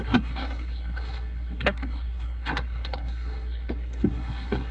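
A few scattered sharp clicks and knocks of hands handling a truck's plastic dashboard panels and switches, over a steady low hum.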